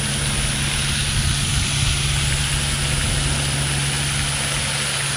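An engine or motor running steadily with an even low hum.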